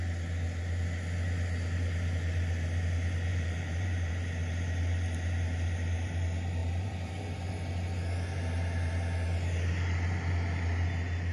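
Crawler bulldozer's diesel engine running with a steady low drone as the machine pushes sand with its blade.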